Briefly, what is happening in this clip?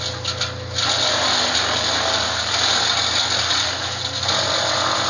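Vermeer BC 200 disc wood chipper running at steady speed, chewing through branches fed into it and blowing the chips out of its discharge chute.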